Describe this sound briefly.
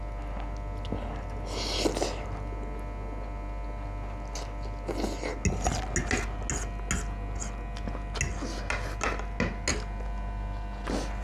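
Eating sounds: a metal fork and spoon clinking and scraping on a plate, with short spells of slurping and chewing of noodles.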